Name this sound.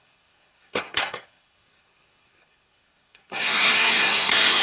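dishes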